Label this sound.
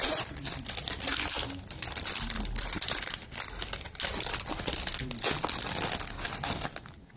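foil wrapper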